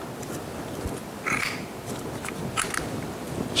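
Two sharp metallic clicks about a second apart as the new brake pads and a pad retaining pin are worked into a motorcycle's rear brake caliper, pushed in against the pad spring.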